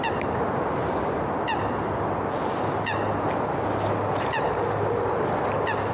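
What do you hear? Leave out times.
Geese honking across a lake.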